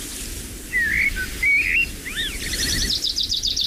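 Birds singing: a few short warbling phrases that rise and fall from about a second in, then a fast, high repeated trill near the end, over a faint steady background hiss.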